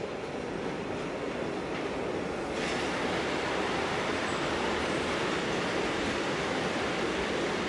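Freight train hauled by a Green Cargo Rc-family electric locomotive passing at speed, with the steady rolling rumble and rail noise of its silo wagons. It gets louder about a third of the way in as the wagons pass close, then cuts off suddenly near the end.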